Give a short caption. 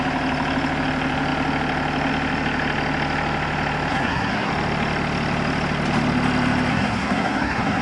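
Mahindra eMax 25L compact tractor's three-cylinder diesel engine running steadily while the tractor drives and works its front loader.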